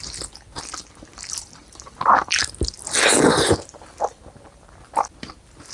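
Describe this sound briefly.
Close-miked eating sounds of rice and curry eaten by hand: chewing and biting, with fingers mixing rice on the plate. The sounds come in short irregular bursts.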